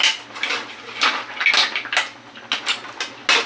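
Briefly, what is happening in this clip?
A spatula repeatedly scraping and clinking against a wide metal pan while shrimp, crab and corn cobs are stirred and turned over.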